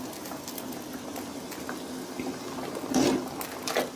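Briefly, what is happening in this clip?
Vegetable soup simmering in a large aluminium wok.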